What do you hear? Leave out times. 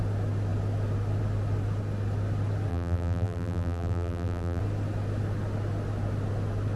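Fokker 50's turboprop engines and propellers droning steadily in the cockpit near cruise level: a deep, even hum that does not change, over a constant rushing background.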